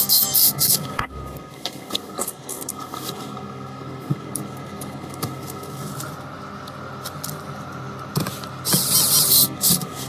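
An electric precision screwdriver whirs in short runs as it drives tiny phone screws, once near the start and again near the end. A single sharp click comes about a second in, with light ticks and scrapes of the tool against the phone's metal frame in between.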